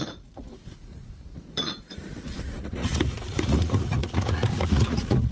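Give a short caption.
Bottles and cans clinking and knocking together as recyclables are handled and dropped into a plastic wheelie bin, with plastic bags rustling.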